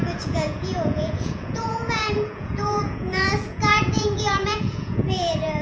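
A young girl singing in a high voice, in short phrases with some held notes and brief breaks between them.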